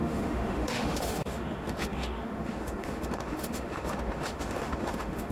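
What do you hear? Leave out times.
Thin clear plastic protective film being peeled off a smartphone and crinkled in the hands.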